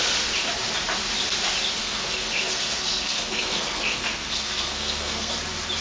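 Young English Cocker Spaniel puppies squeaking softly: many short, high chirp-like squeaks scattered throughout, over a faint rustle of bedding and a low steady hum.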